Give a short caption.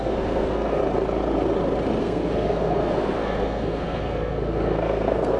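Helicopter coming in to land close by: a loud, steady rotor and engine noise.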